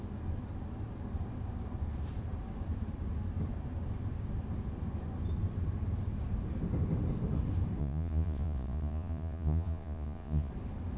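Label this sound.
light rail car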